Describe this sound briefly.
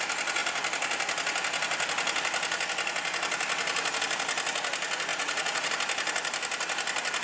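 John Deere 620 two-cylinder tractor engine running steadily at low speed, at the pulling sled.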